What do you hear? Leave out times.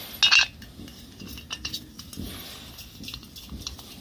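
A gas canister and a remote-canister camping stove's hose fitting being handled.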